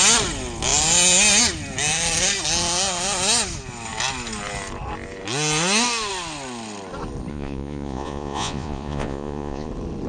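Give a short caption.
Small two-stroke petrol engine of an FG 1/5-scale buggy revving up and down hard, its pitch swooping with the throttle.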